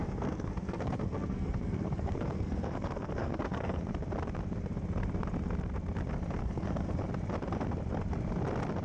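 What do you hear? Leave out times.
Cruiser motorcycle engine running steadily at road speed, with wind rushing and buffeting over the microphone.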